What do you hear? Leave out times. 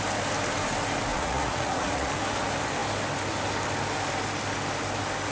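Twin outboard motors of a small catamaran workboat running steadily under way, a constant low engine hum over an even hiss.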